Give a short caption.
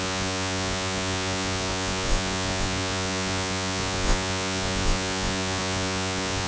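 Loud, steady hiss of static that does not change, covering everything else; no eagle calls or other distinct sounds stand out.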